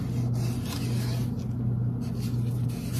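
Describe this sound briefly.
Silicone spatula scraping around the sides of a stainless-steel mixing bowl, rubbing through thick cake batter and flour in uneven strokes.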